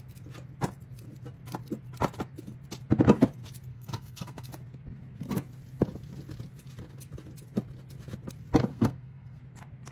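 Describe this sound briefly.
Scattered knocks, clicks and light scrapes of an air fryer basket being handled and dough rings set into it, over a steady low hum.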